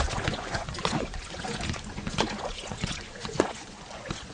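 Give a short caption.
Water splashing and sloshing around an inflatable PVC boat as it is brought in to the bank, with many short knocks and handling noises on the boat.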